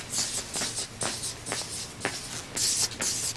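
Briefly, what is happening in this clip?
Felt-tip marker scratching across a flip-chart pad in quick, looping strokes as zeros are drawn, with short taps each time the tip lands on the paper.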